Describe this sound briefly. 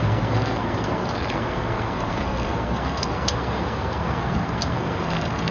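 Seawater sloshing and trickling among shoreline rocks, a steady wash, with a few faint sharp clicks scattered through it.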